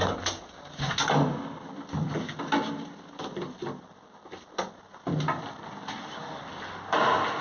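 Doors of a Zremb residential elevator being worked: a run of clunks and knocks, the loudest about a second in, as the hinged landing door is handled, then a half-second rush of the sliding car doors moving about six and a half seconds in, followed by a few sharp clicks.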